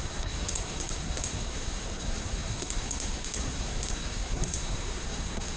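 Light clicking at a computer, about nine clicks with some in close pairs: a few about half a second in, then a run of them in the middle. A steady low hum lies underneath.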